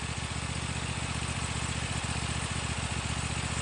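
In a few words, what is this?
lawn mower engine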